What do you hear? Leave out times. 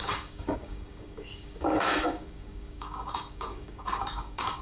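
Metallic clicks and rattles of a keyed drill chuck being handled and fitted onto a drill mounted in a wooden drill press.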